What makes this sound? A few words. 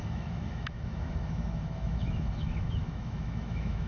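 ambient noise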